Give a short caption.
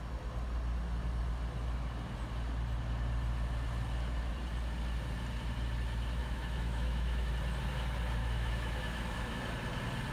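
Diesel train engine running.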